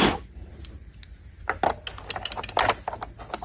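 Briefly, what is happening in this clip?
Small plastic clicks and knocks from the parts of a Roomba 600-series cleaning head as its bristle brush is handled and seated.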